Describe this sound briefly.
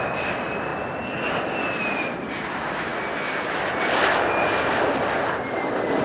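Jet noise of a Lockheed Martin F-35A Lightning II: a deep, steady rumble as it climbs away after a non-afterburner takeoff.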